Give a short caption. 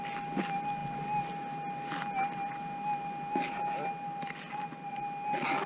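Gold prospecting metal detector humming its steady threshold tone, with a slight waver now and then. A few short scrapes of a hand tool digging in gravelly dirt sound over it.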